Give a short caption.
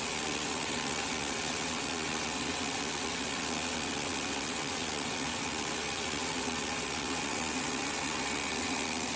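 CNC vertical milling machine running a light finishing pass with an end mill under flood coolant: a steady hum and hiss with constant tones, taking off about half a thou to blend out tool marks.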